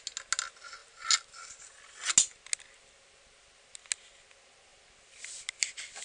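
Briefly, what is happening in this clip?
Scattered light clicks and short rustles.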